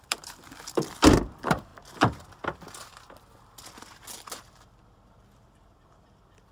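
Rear passenger door of an SUV being unlatched and opened: a quick run of clicks and clunks, loudest about a second in, with a few lighter knocks after.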